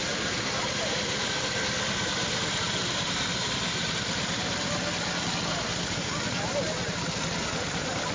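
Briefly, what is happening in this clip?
Veteran car engines running at a standstill, with a rapid ticking beat, under the chatter of a crowd.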